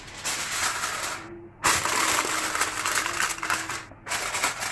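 Aluminium foil crinkling and crackling as it is spread over a glass baking dish and pressed down around the rim by hand, with two brief breaks.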